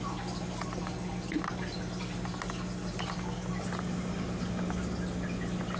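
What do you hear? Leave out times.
Home aquarium running.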